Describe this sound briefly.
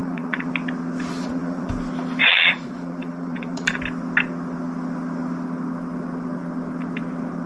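Open speakerphone line in a pause of the call.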